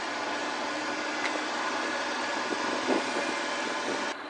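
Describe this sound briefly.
Kei truck engine running with tyre and road noise as the truck pulls along the street, growing a little louder as it gathers speed, with a few light knocks.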